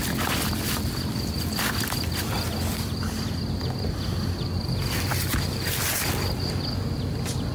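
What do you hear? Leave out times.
Steady high insect trill.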